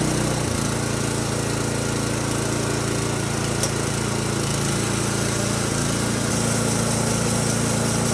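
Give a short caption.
Homemade band sawmill driven by a 6.5 hp single-cylinder gas engine, running steadily under load as its band blade cuts through a cedar log.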